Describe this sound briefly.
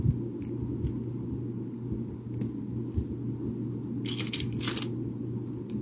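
Scattered small plastic clicks and taps of Lego pieces being handled.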